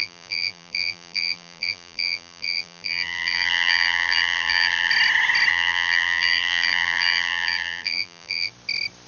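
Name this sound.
cricket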